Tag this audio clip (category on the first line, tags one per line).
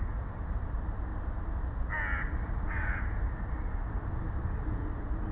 Soundscapes > Nature
nature
natural-soundscape
phenological-recording
meadow
soundscape
field-recording
raspberry-pi
alice-holt-forest